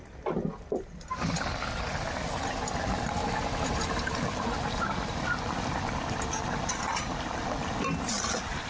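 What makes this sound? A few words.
cooking pot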